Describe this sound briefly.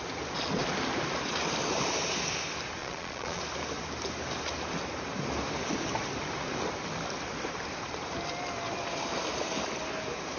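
Small sea waves washing in and out over a pebble beach, a steady hiss that swells a few times as larger waves come in.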